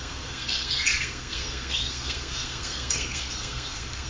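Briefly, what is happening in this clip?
Birds chirping in short, scattered high-pitched calls.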